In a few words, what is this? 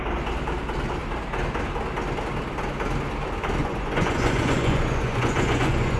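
tractor engine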